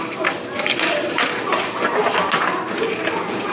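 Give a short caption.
Sheets of paper rustling as they are handled and cut with scissors.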